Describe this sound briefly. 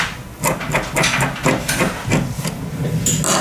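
Small precision screwdriver clicking and scraping against the screws and metal parts inside an LG G5 phone, in a run of sharp, uneven clicks and taps.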